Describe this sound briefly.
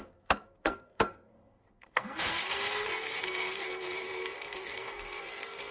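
A string of sharp clicks.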